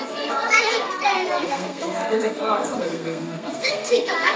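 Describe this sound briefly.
Overlapping children's voices chattering and calling out.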